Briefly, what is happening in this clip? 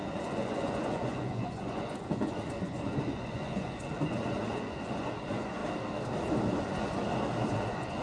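Electric commuter train running on the line, heard from inside the leading car.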